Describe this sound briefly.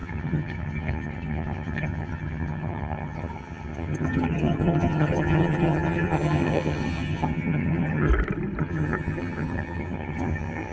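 Scuba diver breathing through a regulator underwater.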